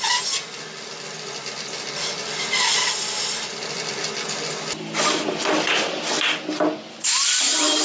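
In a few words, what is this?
power tool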